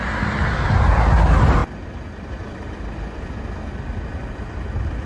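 Outdoor road noise: a vehicle passing, its tyre and engine noise swelling, then cut off suddenly about one and a half seconds in. Quieter steady traffic hum follows.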